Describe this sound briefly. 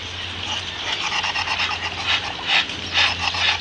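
Muscovy drake "talking".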